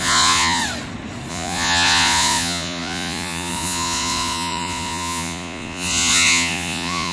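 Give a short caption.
FPV quadcopter's electric motors whining in repeated surges, the pitch rising and falling with each burst of throttle.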